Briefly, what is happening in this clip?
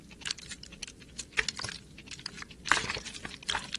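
Wet watery sludge squelching.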